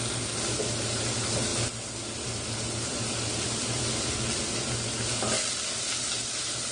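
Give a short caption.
Fish frying in hot oil in a pan: a steady sizzle with a few brief crackles.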